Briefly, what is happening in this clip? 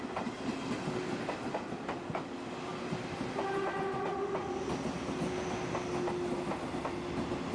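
Coaches of an E1000 push-pull Tze-Chiang express rolling past, its wheels clicking over rail joints in a steady rumble as the train slows to stop.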